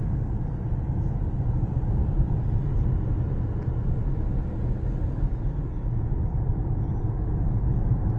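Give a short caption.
Steady low rumble of a car's engine and tyres heard from inside the cabin while driving along a city street.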